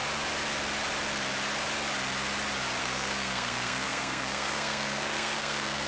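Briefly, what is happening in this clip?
The New Holland 3630 tractor's diesel engine, fitted with a modified injection pump and turbo, running loud with a slightly wavering note.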